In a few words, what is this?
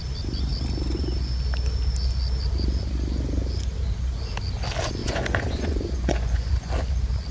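cat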